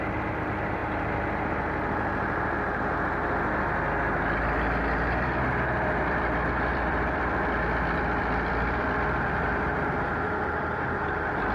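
Belarus MTZ-50 tractor's four-cylinder diesel engine running steadily under load as the tractor pushes mud with a front dozer blade. The low rumble grows heavier for several seconds midway.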